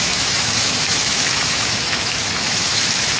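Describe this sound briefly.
Breaded perch fillets deep-frying in hot vegetable oil in a cast iron Dutch oven: a steady hissing sizzle with fine crackles throughout.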